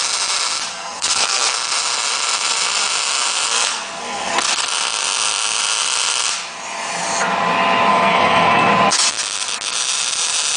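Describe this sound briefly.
Electric arc welding on steel.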